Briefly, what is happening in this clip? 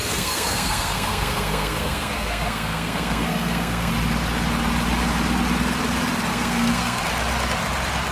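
Model trains running on garden railway track.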